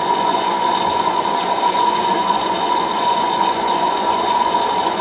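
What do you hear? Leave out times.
Hoover Optima OPH714D washing machine in its drain and dilution rinse. The drain pump runs with a steady whine.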